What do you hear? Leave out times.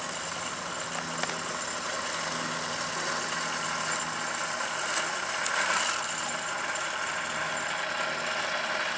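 Battery-powered lure course machine running steadily, its motor humming as it pulls the lure line around the course.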